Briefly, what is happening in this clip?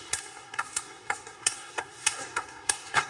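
Table tennis rally.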